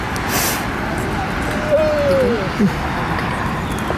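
Steady outdoor background noise, with a short hiss about half a second in and a brief off-microphone voice falling in pitch about two seconds in.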